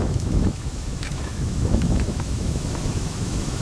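Wind buffeting a handheld camera's microphone: an uneven low rumble, with a few faint clicks.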